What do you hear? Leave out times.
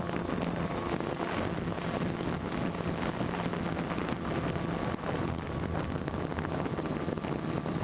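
Multirotor drone's electric motors and propellers humming steadily at a constant pitch, picked up by the drone's own on-board camera, with some wind noise on the microphone.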